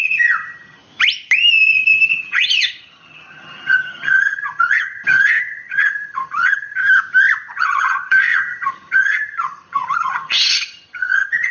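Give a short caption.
White-rumped shama singing: a quick run of varied whistled phrases broken by sharp clicking notes, ending in long, level whistles.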